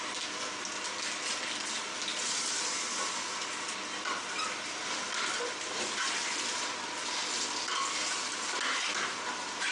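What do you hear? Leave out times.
An Angel 7500 twin-gear juicer and an Omega VRT 350 vertical slow juicer running together with a steady motor hum, while lettuce leaves are fed in and pressed, giving irregular crunching, squeaking and clicking.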